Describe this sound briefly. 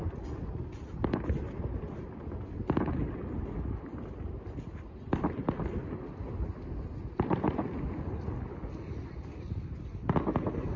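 Fireworks salute going off.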